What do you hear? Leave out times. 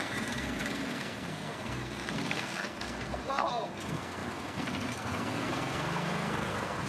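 A small engine running steadily under a constant rushing noise of movement.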